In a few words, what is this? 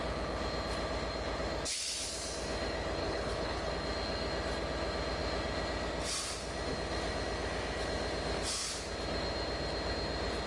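diesel locomotive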